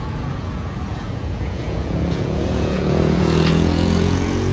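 A motor vehicle's engine running close by, growing louder from about two seconds in and fading near the end, over a low street rumble.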